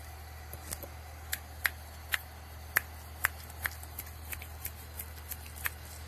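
A dog chewing a hard rubber Kong Widget toy: a string of about fifteen faint, sharp clicks of teeth on rubber at uneven intervals, roughly two or three a second, over about five seconds.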